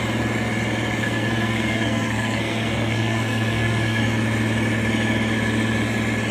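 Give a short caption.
Diesel engine of heavy road-building machinery running steadily: an even low hum with a steady high whine over it.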